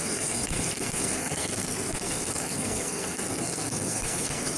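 Hot oil sizzling steadily in a steel pan as a tadka of asafoetida, mustard seeds, cumin and chopped green chillies fries, with a few sharp pops.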